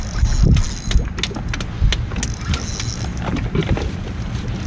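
Wind buffeting the microphone with low rumble, a few dull thumps in the first second, then scattered light clicks and ticks of handling on a small fishing boat.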